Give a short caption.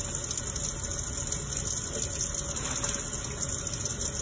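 Tap water running steadily from a faucet into a utility sink while hands are washed under the stream.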